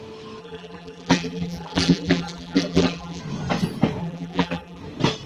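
Train wheels clattering over rail joints, heard from aboard a moving train: a string of sharp, irregular clacks starting about a second in, over a steady running rumble.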